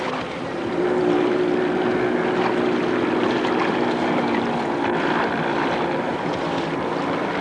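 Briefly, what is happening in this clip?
Engine of a motorized watercraft running at a steady pitch over the water, with wind and spray noise.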